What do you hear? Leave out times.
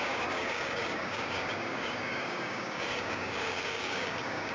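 Heavy diesel engine of an earthmoving scraper running steadily under load while the scraper cuts and loads dirt into its bowl.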